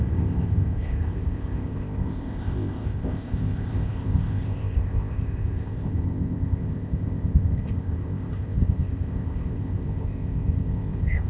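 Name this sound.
rumble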